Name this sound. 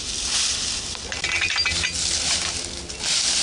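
footsteps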